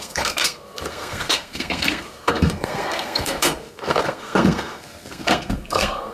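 Telescoping aluminium ladder being pulled out section by section: metal tubes sliding and a string of sharp clicks as the rungs extend and lock into place.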